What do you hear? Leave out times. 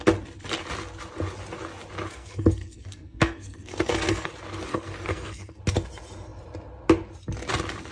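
Dyed gym chalk crushed and crumbled between bare hands.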